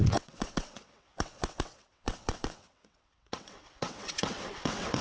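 Pistol fired in a rapid IPSC string: sharp shots in quick pairs and triples, a short pause about three seconds in, then more fast shooting.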